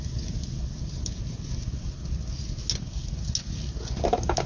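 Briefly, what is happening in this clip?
Knife cutting raw chicken held in the hand, with the blade and dropped pieces knocking against a metal grill pan: irregular sharp clicks and taps.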